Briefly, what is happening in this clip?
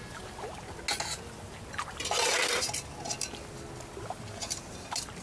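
Scattered light clinks and clicks.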